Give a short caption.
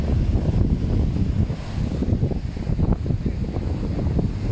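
Wind buffeting a phone's microphone, a loud uneven rumble, over the wash of waves breaking on a sandy beach.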